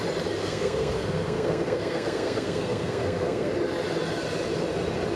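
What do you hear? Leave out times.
Double-stack intermodal well cars of a CSX freight train rolling past close by: a steady, loud rumble and rattle of steel wheels on the rails.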